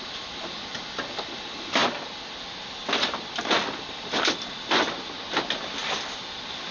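A dozen or so irregular knocks and clatters, the loudest about one and a half seconds in, over a steady high hum.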